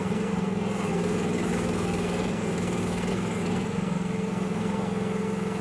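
Kymron RH14G one-ton mini excavator's small gasoline engine running steadily under hydraulic load as the arm digs and lifts a bucket of dirt out of the hole, its note shifting slightly a few times as the load changes.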